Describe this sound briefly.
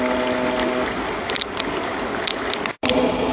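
Outdoor riverside ambience with a steady, distant engine hum, broken by several brief dead-silent dropouts and a few short clicks.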